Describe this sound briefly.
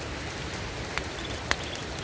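Dry leaves and twigs crackling and popping as they burn in an open pile.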